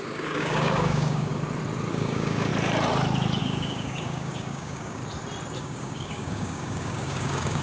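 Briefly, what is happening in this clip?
Motor vehicles passing on a road.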